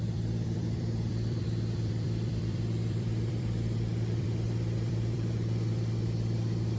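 Cessna 206H Stationair's six-cylinder Lycoming IO-540 engine and propeller running steadily in flight, heard from inside the cabin as a loud, even drone.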